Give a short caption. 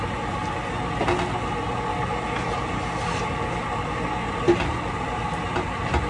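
A steady mechanical hum with several tones in it, with a few light knocks and clicks on top.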